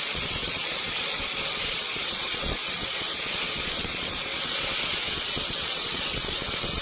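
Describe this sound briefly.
Small high-speed electric carving tool running steadily on wood, a constant whine over a loud hiss.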